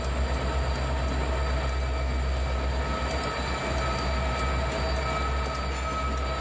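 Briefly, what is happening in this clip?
A string of NYSW six-axle diesel locomotives passing close by: a steady deep engine rumble with a thin steady whine held over it, and light scattered clicks from the wheels.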